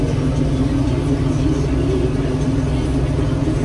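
Claas Dominator Mega 208 combine harvester running steadily under load while cutting grain, its engine and threshing machinery heard as a constant loud drone from inside the cab.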